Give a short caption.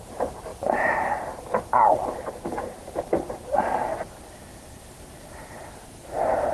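Hand work in an opened heat pump cabinet: scattered clicks and knocks, with a few short rushes of rustling noise.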